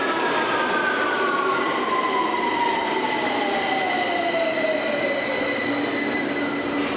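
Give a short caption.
London Underground Victoria line 2009 Stock train running into the platform and braking to a stop: a loud rumble of wheels on rail with some wheel squeal, and a whine that falls steadily in pitch as the train slows.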